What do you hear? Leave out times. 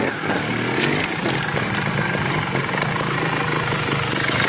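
Trials motorcycle engine running close by.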